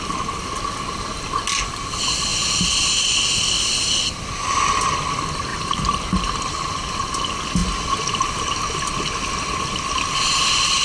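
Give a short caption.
Scuba diver breathing through a regulator underwater.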